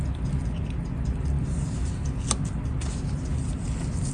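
Small clicks and handling noises as the snap-on case back of a Seiko 61RW pocket watch is worked off, with one sharper click about two and a half seconds in, over a steady low hum.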